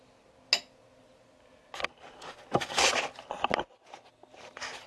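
Handling noise: a single light metallic clink under a second in, then about two seconds of rustling and scuffing, with a few faint clicks near the end.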